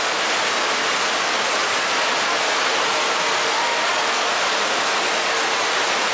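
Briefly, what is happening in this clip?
Steady rush of flowing and falling water in an indoor water park, an even hiss with no breaks.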